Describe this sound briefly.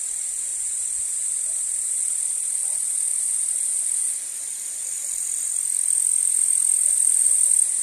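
Insects in meadow grass chirring: a steady, very high-pitched trill that swells louder a couple of times.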